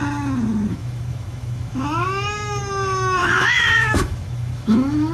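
Domestic cat giving long, drawn-out warning yowls, three in all, with a short harsh outburst about three and a half seconds in and a sharp knock just after it.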